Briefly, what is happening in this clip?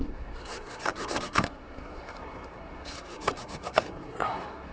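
Irregular rubbing and scraping with sharp clicks as a small hand tool works at the cord lashing around a wooden block.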